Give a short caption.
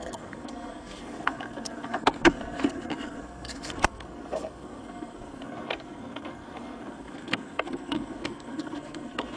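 Vintage gramophone's spring-wound motor running, a steady whir with scattered clicks and knocks.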